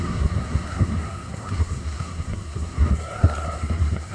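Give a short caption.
Kayak paddle strokes splashing through a rough, choppy sea, with water rushing past the hull and wind rumbling on the microphone in gusts.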